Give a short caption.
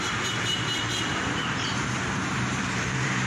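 Steady street traffic noise: a continuous hum of passing vehicles.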